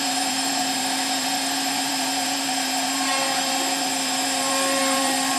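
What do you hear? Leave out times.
Air-cooled 2.2 kW spindle motor of a home-built CNC milling machine running at about 18,000 revs a minute, a 1 mm bit milling a metal plate: a steady whine with a constant high hiss.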